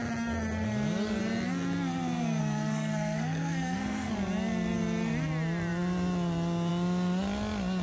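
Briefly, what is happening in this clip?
Two-stroke chainsaw cutting through a log at full throttle, its engine note dipping and recovering again and again as the bar is pushed into the wood. The saw's AutoTune carburettor needs to be in the wood to set itself.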